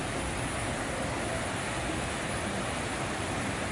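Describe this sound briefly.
Waterfall and river in full flow: a steady rush of white water cascading over broad rock slabs.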